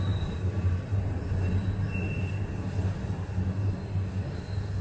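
Toronto subway train (TTC Line 1, Toronto Rocket car) running through the tunnel, heard from inside the car: a steady low rumble with faint high wheel squeal, briefly higher about two seconds in.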